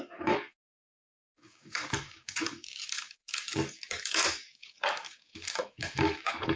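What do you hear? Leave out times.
Stiff clear plastic blister pack crackling, snapping and popping as it is cut with scissors and pried open by hand.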